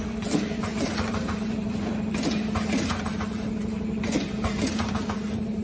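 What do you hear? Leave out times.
Automatic ice-pop pouch form-fill-seal packing machine running: a steady motor hum under repeated mechanical clacks from the sealing and cutting mechanism.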